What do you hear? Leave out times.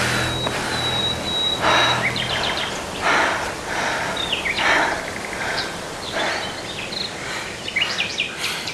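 A woman breathing hard in short, repeated breaths, as after a run. Birds call in the woods around her.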